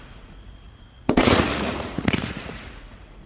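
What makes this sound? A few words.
firework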